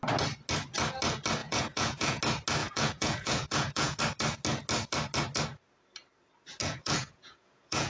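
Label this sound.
hammer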